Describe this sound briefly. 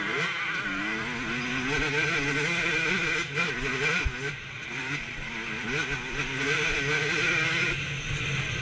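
Motocross bike engine, recorded from the rider's helmet camera, revving up and down in pitch again and again as the throttle opens and closes around the track.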